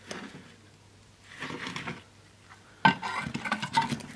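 Ceramic catalyst block being handled in the cut-open steel shell of a catalytic converter: scraping and clinking of ceramic against metal, with a quick run of clicks and scrapes from about three seconds in.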